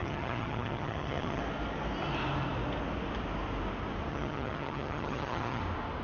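Busy street traffic: steady engine rumble and road noise, with a car driving past close by.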